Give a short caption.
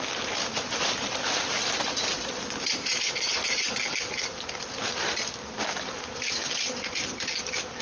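Long-handled scraping tool scraping and clinking against the inside of a sewer manhole in quick, irregular strokes, with bees buzzing around it.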